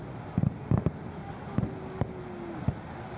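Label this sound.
fireworks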